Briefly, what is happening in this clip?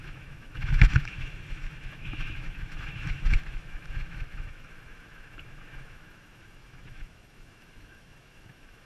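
Wind buffeting the microphone and a bicycle's tyres rolling and rattling over a rough dirt trail.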